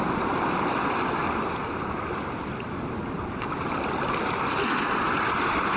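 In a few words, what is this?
waves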